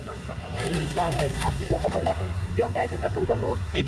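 Voices talking over the steady low running of a motorcycle engine, which comes up about a second in.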